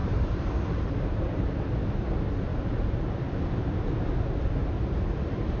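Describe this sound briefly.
Steady low rumble and hum of an underground metro station, with escalators and ventilation running and faint crowd murmur.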